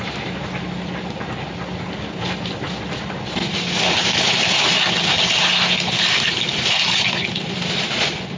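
Dry penne pasta poured into a pot of boiling water, starting about three and a half seconds in: a dense rattling patter of pieces hitting the water and the metal pot for about four seconds, over a steady low hum.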